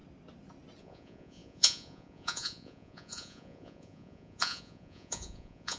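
Metal cutlery clinking against a plate or bowl while eating: about six sharp clinks starting about one and a half seconds in, the first the loudest.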